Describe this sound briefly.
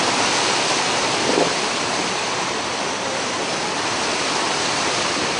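Steady rush of floodwater with wind buffeting the microphone.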